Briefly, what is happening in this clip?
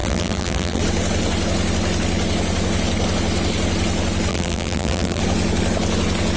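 Water gushing from an irrigation pump outlet and churning along a concrete channel, over a steady low engine-like hum from the pump.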